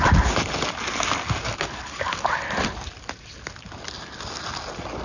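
Dry fallen leaves and twigs rustling and crackling as mushrooms are picked from the forest floor. The crackles are busiest in the first few seconds and then thin out.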